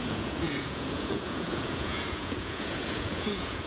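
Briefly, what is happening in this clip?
Waves washing on a shore, with wind: a steady rushing noise with no breaks.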